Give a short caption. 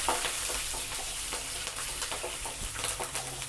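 Hot oil sizzling and crackling in a non-stick kadai as a tempering of mustard seeds, dals, cashews, green chillies and fresh curry leaves fries, with a wooden spatula stirring and scraping through it. There is a steady hiss with many small crackles.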